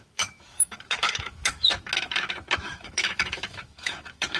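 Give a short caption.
Irregular metallic clicking and clinking from a chain block's hanging chain and a steel pipe clamp being handled on the pump's delivery pipe as the lower clamp is freed.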